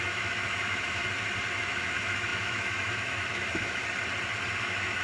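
Steady low hum with an even hiss above it, the continuous drone of a running fan or appliance motor.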